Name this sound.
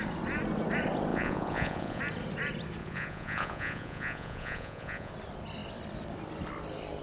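duck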